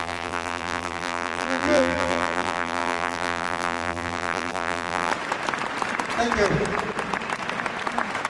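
Large concert audience applauding steadily, with a few voices shouting out.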